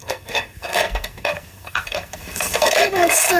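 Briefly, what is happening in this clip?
Plastic toy cookware clattering as it is handled: a toy pot, its lid and small plastic utensils knocking together in a string of light clicks and knocks.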